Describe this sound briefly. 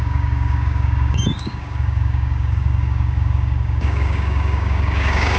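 Yanmar 4JH3-DTZAY four-cylinder turbo diesel marine engine idling steadily.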